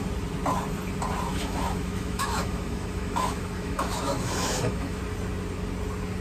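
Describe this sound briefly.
Spoon stirring macaroni in a cooking pan.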